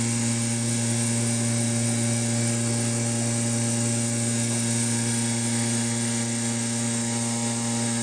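The vacuum forming machine's vacuum running steadily: a loud, even hum with a rushing hiss, holding the freshly formed plastic sheet down on the mold.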